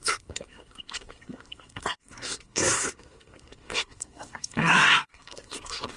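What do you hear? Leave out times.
Close-miked chewing of spicy ramyeon noodles, with many small wet mouth clicks. Four heavy breathy exhales are spaced through it as the eater reacts to the chilli heat.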